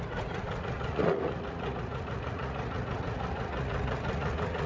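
John Deere two-cylinder tractor engine running slowly at low throttle, with an even pulse, as the tractor creeps up a seesaw balance beam. A short louder sound comes about a second in.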